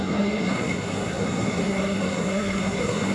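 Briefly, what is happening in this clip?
Comeng/Clyde 3000 series diesel railcar standing at a platform, humming steadily as it idles.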